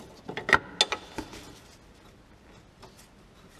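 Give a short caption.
Ratchet wrench clicking in quick, uneven runs while the nut on a Fiat Bravo's anti-roll bar drop link is turned.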